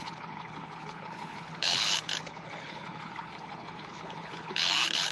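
Boat's outboard motors running steadily at low speed. Two short bursts of hiss, about one and a half seconds in and again near the end, stand out over it.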